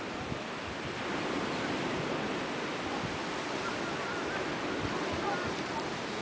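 Steady wash of gentle surf breaking on a sandy beach.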